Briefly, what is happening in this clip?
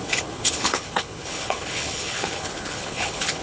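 A metal spoon clinking and knocking against stainless steel tumblers and a coffee canister.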